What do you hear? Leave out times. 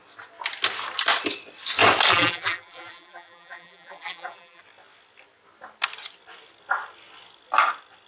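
Sticky tape being peeled off a laptop power-switch circuit board and handled: irregular crackling and tearing in short bursts.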